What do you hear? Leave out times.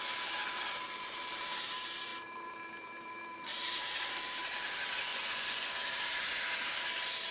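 Bandsaw resawing a thick hardwood board: the steady hum and whine of the running saw under the hiss of the blade cutting through the wood.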